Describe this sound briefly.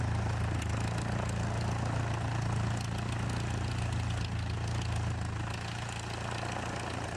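Small aerobatic biplane's piston engine running steadily at low power on the ground, propeller turning, with a deep, even hum.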